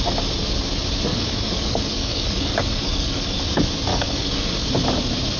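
A steady hiss, with a few faint clicks and taps from a screwdriver working at the edge of a plastic car door trim panel.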